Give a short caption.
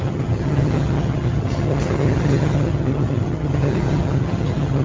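Norfolk Southern freight train rolling past, a steady rumble of cars with the wheels striking rail joints in a regular repeating rhythm.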